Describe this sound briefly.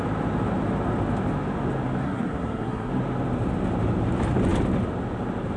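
Car cabin noise while driving: steady engine hum and tyre and road rumble.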